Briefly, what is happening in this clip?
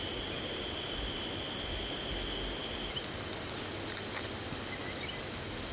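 A chorus of insects trilling steadily at a high pitch.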